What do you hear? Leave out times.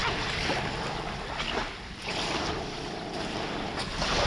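Wind buffeting the microphone over surf washing onto a beach, a steady rushing noise with low rumble.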